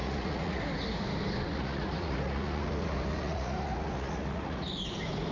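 Rental go-kart running at speed, heard from onboard with other karts close by: a steady drone, with a brief high squeal near the end.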